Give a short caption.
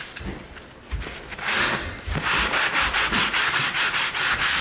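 Sanding sponge rubbed by hand over dried wood filler on a trim seam, smoothing it flush.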